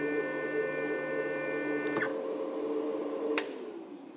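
CNC 3020 router's spindle running with a steady whine. About two seconds in, the higher part of the whine cuts off with a click; a sharp click follows a second or so later, then the remaining tone falls in pitch and fades as the spindle spins down after the job.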